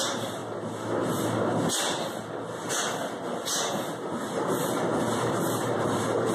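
Large stationary Cooper gas engine running under its own power: a steady mechanical clatter with rhythmic hissing puffs about once a second, quickening in the second half, and two heavy thumps near the start and about one and a half seconds in.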